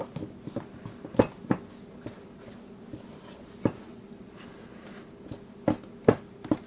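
A mixing spoon knocking irregularly against a stainless steel bowl while stirring a wet bread dough, about a dozen sharp clacks at uneven intervals, a few louder than the rest.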